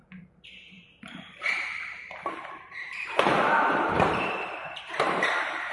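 Badminton rally: sharp racket-on-shuttlecock hits and thudding footwork on the court, getting busier and louder from about one and a half seconds in.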